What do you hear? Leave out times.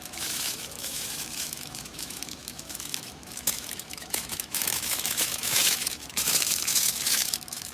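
Aluminium foil crinkling and crumpling as it is folded and pressed by hand around a whole stuffed fish: irregular crackling that comes on and off.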